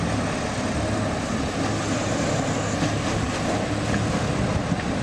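Diesel engine of a Sherp amphibious ATV running steadily: an even low hum under a noisy wash.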